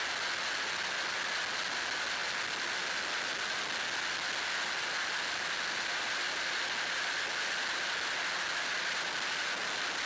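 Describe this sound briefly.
Flex-wing microlight trike in cruising flight: the engine drones steadily under a loud, even rush of wind over the microphone.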